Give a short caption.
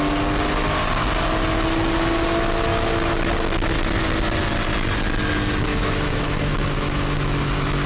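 Porsche 935 'Moby Dick' twin-turbo flat-six race engine heard from inside the cockpit.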